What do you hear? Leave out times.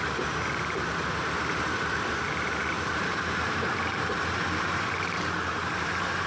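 Kominato Railway diesel railcar's engine running as the train pulls away, under a steady chorus of frogs calling in short repeated notes.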